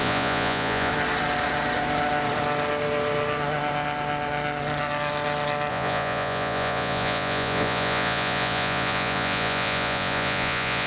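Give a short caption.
Engine-driven ice-crushing machine running steadily, blowing crushed ice through a large flexible hose that sprays it out as snow: a loud, even machine drone with a rushing hiss.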